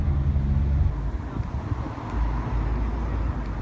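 Street traffic: a vehicle engine idling with a steady low hum that cuts off abruptly about a second in, then the even noise of passing road traffic.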